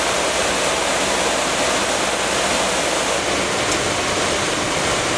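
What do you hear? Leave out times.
Steady rushing noise of airflow and engines on the flight deck of a P-8A Poseidon on short final at night, with a faint steady hum running underneath.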